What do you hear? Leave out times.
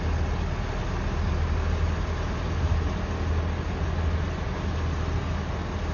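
Heavy dump truck's diesel engine running steadily, driving the hydraulic hoist as the tipper bed rises and sand slides out the back.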